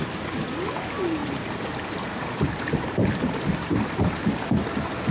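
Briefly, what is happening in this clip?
Running water splashing and trickling steadily, with irregular small plops and gurgles, as from water falling into a garden pond.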